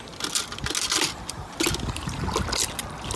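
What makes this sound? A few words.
water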